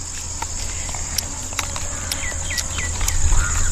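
Steady high-pitched drone of insects in the grass, over a low rumble that grows louder in the second half. A few short chirping calls come about two and a half seconds in, with another call just before the end.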